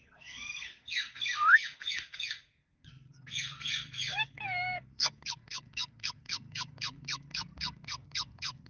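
Indian ringneck parakeet squawking. High calls for about three seconds, then after a short pause a rapid run of sharp repeated calls, about four a second.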